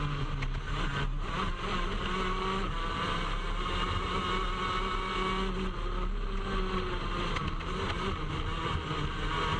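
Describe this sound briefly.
Onboard sound of a shifter kart's two-stroke engine running hard at high revs.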